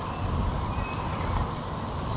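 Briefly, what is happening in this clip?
Waterfall pouring into a pool, a steady rushing noise.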